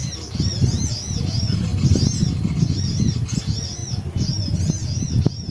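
Birds chirping rapidly: a high rising-and-falling note repeated about three times a second, over an uneven low rumble with two sharp knocks near the end.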